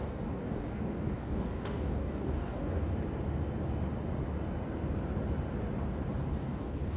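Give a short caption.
Steady low drone of a large container ship's engines and machinery as it passes close by.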